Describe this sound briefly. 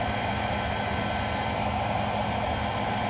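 Hair dryer running steadily on its cool, low setting, a constant rush of air with a faint motor hum, blowing across wet acrylic paint.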